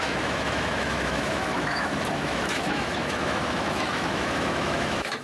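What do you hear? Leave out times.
A heavy vehicle's diesel engine running loud and steady.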